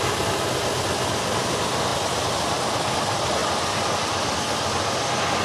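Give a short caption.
Double-stack container train rolling past.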